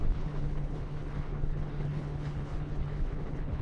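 Boat motor running steadily while under way, a constant low hum, with wind rumbling on the microphone.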